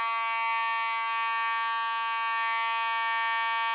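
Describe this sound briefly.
Federal Signal Model 450D Series C2 fire alarm horn, an electromechanical vibrating horn, sounding one continuous, loud buzzing tone.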